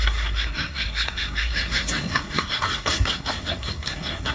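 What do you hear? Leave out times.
A person laughing in a rapid, breathy giggle that fades away gradually.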